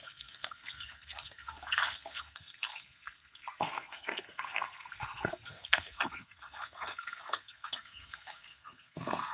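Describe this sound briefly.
Shallow muddy water splashing and sloshing irregularly as hands grope through the mud and water to grab small stranded fish.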